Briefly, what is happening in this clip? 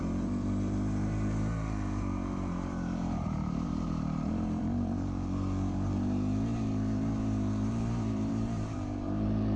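Dirt bike engine running under way, its pitch rising and falling with the throttle.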